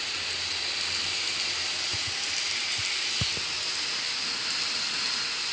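Model container freight train hauled by an EF66-100 locomotive rolling past on the layout track: a steady, faint hiss from the wheels and running gear, with a few faint clicks.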